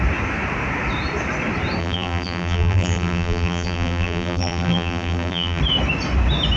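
Small birds chirping in short, high calls that come more often in the second half, over a steady faint outdoor hiss with a few low rumbles.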